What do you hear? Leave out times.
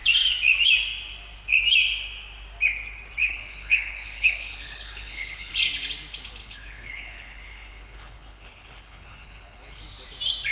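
Rose-ringed parakeets calling: a long series of short, shrill squawks.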